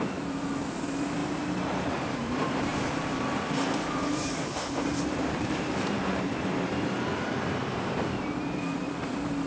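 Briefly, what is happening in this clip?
Large wheel loader's diesel engine running under load, its revs rising and falling as it works the bucket, with a few short hissing bursts.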